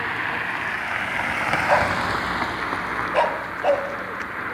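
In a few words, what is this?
dog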